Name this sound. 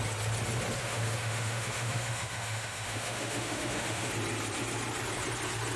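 car engine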